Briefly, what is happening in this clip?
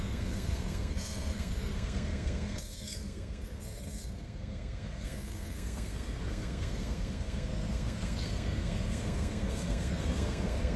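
Freight train cars (tank cars and covered hoppers) rolling past at a steady pace.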